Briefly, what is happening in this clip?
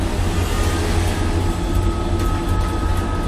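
Inside a shuttle minibus: a steady hum and low rumble while it stands at a red light.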